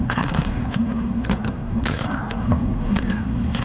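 Poker chips and paper money being handled at the table: several quick runs of small clicks and rustles, over a faint steady hum.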